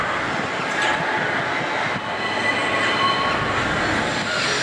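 Electric tramcar running along its rails: a steady rushing rumble of wheels on track, with faint thin squealing tones from the wheels now and then.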